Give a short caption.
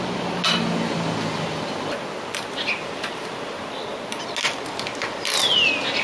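Sharp plastic clicks and knocks as the dome camera is handled and fitted onto its wall bracket.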